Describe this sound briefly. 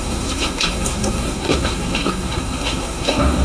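Close-miked chewing of a mouthful of fried rice, with many small irregular wet clicks and smacks from the mouth. Now and then a wooden spoon scoops rice from the plate.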